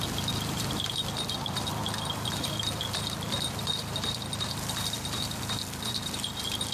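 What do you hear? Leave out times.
Metal takoyaki picks clicking and scraping against the takoyaki griddle as the balls are turned: rapid, irregular light metallic clicks with a ringing tone, over a steady low hum.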